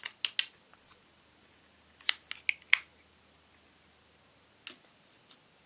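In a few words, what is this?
scraping tool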